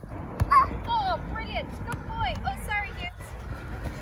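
A young child's high-pitched wordless calls and squeals, a string of short rising and falling cries over a couple of seconds, with a single thump just before them.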